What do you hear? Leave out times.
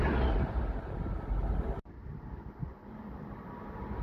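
A Class 66 diesel locomotive approaching on the through line.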